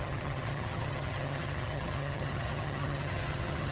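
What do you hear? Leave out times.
Heavy farm machine's engine running steadily at a constant speed, with a strong low rumble.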